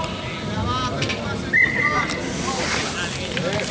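Wind rumbling on the microphone with faint, distant voices from the pitch, and a short high steady tone about two seconds in.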